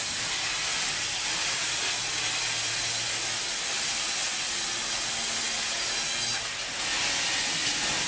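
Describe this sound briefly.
Wravor band sawmill running and cutting a log as the operator's saw head travels along it: a steady, loud hiss of sawing over a low machine hum, with a few sharp knocks.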